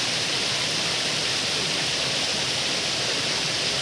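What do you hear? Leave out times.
Waterfall pouring.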